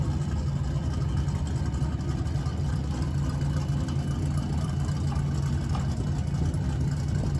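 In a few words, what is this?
car engine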